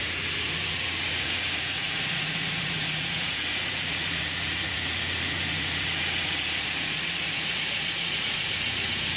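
Homemade belt sander running unloaded on its test run, on freshly machined rollers with sealed bearings. The abrasive belt makes a steady, even hiss over a low motor hum.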